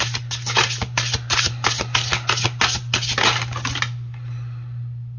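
A deck of tarot cards being shuffled by hand: a quick run of card clicks and flicks, about five a second, that stops about four seconds in.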